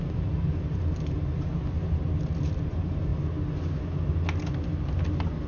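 Steady low mechanical hum with a few light clicks and clinks over it, a cluster about halfway through and two more near the end.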